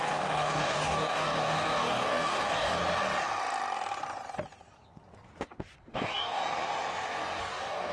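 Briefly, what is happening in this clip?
Electric fillet knife running as it cuts and skins crappie fillets: a steady motor buzz whose pitch rises several times as the blades pick up speed.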